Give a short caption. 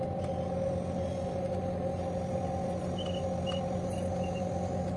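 Steady drone of a marine diesel engine running at a constant speed, with an unchanging hum and no rise or fall.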